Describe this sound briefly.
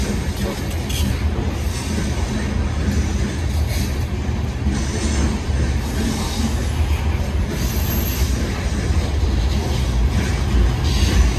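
Freight train rolling past, a steady low rumble of railcars on the rails.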